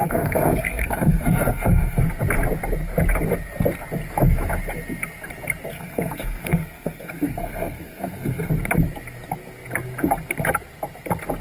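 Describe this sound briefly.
Water sloshing and splashing around an upturned sea kayak, heard muffled through a bow-mounted camera that is mostly underwater, with many irregular knocks and bumps.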